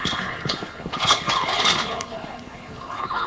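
A horse galloping a pole-bending run on arena dirt, its hoofbeats faint under a high, wavering call right at the start. Voices call out about one and a half seconds in and again near the end.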